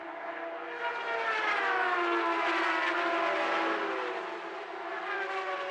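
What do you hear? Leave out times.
CART Champ Car turbocharged V8 engines at racing speed on an oval, their high-pitched notes falling in pitch again and again as cars pass. A short laugh comes just before them.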